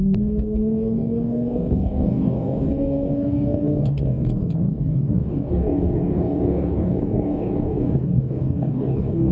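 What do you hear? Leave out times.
Twin-turbo Lamborghini Gallardo V10 heard from inside the cabin while driving.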